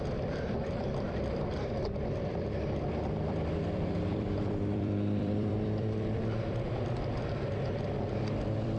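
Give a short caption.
A motor vehicle's engine running with steady wind and road noise.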